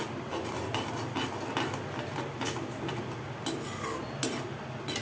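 A metal slotted spoon stirring a thin spice-and-water masala in an iron kadai, giving irregular light clinks and scrapes of metal on metal, with a few sharper clinks past the middle.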